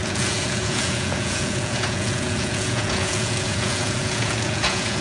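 Hot oil sizzling steadily in a wok, with an occasional light click.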